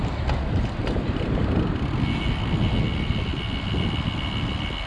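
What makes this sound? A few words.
wind noise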